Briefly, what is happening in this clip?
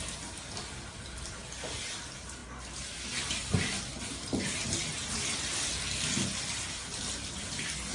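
Handheld shower head spraying water onto a Shiba Inu's coat in a shower stall: a continuous hiss of spray.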